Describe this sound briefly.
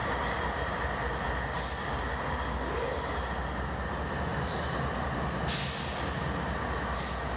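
Two GE AC44CW diesel-electric locomotives with V16 engines idling loudly: a steady diesel rumble with a constant high whine over it. Several short sharp hisses break in.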